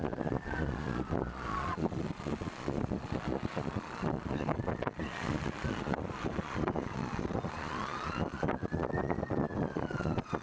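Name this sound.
fire truck siren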